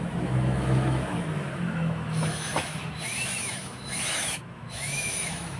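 Cordless drill driving screws into a seat headrest's mounting bracket with short trigger pulls. It starts a little over two seconds in: about five quick bursts, the motor's whine rising and falling with each pull.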